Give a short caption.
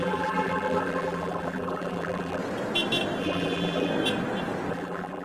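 Several car horns honking in traffic.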